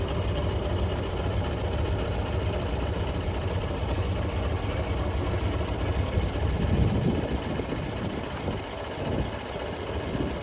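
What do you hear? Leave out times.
The engine of a 1967 Scania Vabis LS 76 hot-rod truck idling steadily with a deep rumble.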